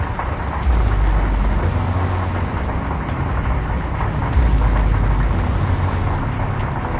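Thunder rumbling in deep, rolling swells, growing louder about a second in and again a little after the middle, over a steady hiss of rain.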